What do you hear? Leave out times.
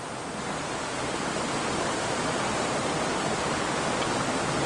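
Rushing water of a rocky rainforest cascade, a steady noise throughout.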